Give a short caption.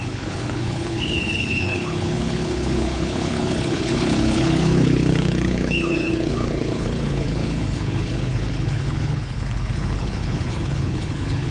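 Street traffic.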